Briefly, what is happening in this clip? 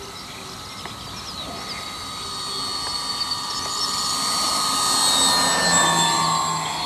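The twin EMAX brushless electric motors and 11x5.5 propellers of a 1.3 m 3D-printed F7F Tigercat RC model whining faintly in flight.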